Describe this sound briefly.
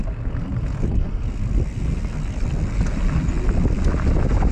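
Mountain bike rolling fast down a dirt and gravel singletrack, heard from a camera on the rider: wind rushing over the microphone, tyres crunching over the dirt and gravel, and the bike knocking and rattling over bumps.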